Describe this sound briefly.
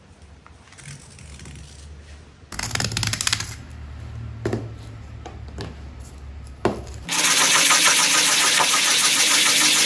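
A 32 mm PVC pipe being scraped and rubbed by hand.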